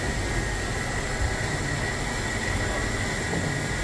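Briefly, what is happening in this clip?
Steady room ambience of a barbershop: a constant high-pitched whine and a low rumble, with a few faint clicks now and then.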